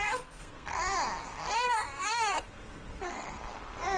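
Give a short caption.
A baby babbling and fussing in a string of short cries that rise and fall in pitch, ending in a longer cry.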